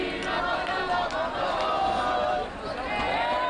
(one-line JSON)
{"title": "Sol, Madrid, Spain - 2014-06-02 Poner el cuerpo", "date": "2014-06-02 21:15:00", "description": "2014-06-02. Manifestation to celebrate the Abdication of King Juan Carlos. A group of youths block the gate of the metro station in order to keep it open for more activists.", "latitude": "40.42", "longitude": "-3.70", "altitude": "665", "timezone": "Europe/Madrid"}